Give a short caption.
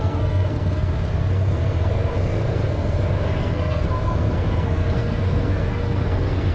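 Off-road side-by-side UTV engines running with a steady low drone, with faint voices in the background.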